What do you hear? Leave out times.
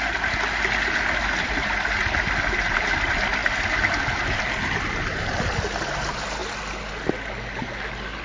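Small waterfall pouring into a stream pool: steady rushing water.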